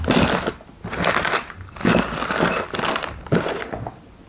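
Bagged metal mounting-kit hardware and a cardboard box being handled, then the box flaps folded shut. The sound is crinkling plastic, clinking parts and cardboard scraping, with several sharp knocks: the loudest is about two seconds in, and another comes just before the end.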